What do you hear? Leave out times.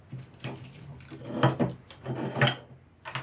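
Small steel brackets, screws and an Allen key clinking and clattering against aluminium extrusions on a wooden workbench as they are handled and fitted together.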